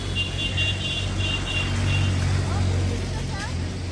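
Steady low rumble of street traffic, with indistinct voices of passers-by in the second half.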